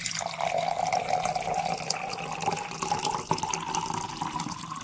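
Liquid pouring into a glass, its pitch slowly rising as the glass fills, with a fine crackle throughout.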